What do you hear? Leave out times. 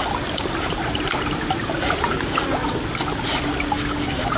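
Stream water trickling steadily, with scattered short clicks and smacks of someone eating with their hands.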